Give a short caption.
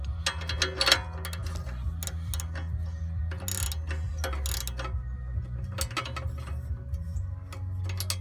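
Socket wrench ratchet clicking in irregular runs, with sharp metal clinks, while the upstream O2 sensor is being loosened from the exhaust. A steady low rumble runs underneath.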